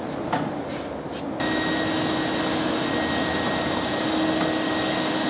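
A shop vacuum runs steadily, a bright hiss with a constant whine and hum, as it cleans a car's interior. It comes in abruptly a little under one and a half seconds in; before that there is only a dull rumble with a few light clicks.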